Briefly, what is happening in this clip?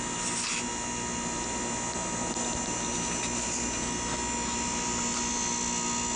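Steady electrical hum and hiss.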